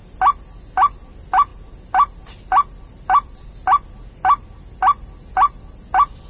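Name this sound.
bird call lure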